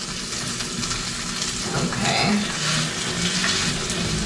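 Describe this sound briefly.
Cold rice frying with garlic and scallions in a pan, a steady sizzle, while a spatula scrapes and chops at it to break up the clumps.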